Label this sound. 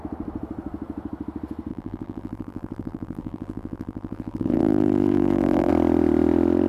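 motorcycle engine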